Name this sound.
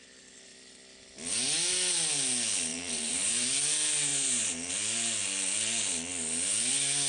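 chainsaw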